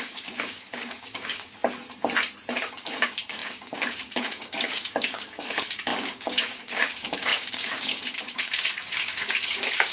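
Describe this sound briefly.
Mustard seeds popping and spluttering in hot oil in a tempering with urad dal and dried red chillies: a rapid, irregular crackle of sharp pops over a light sizzle.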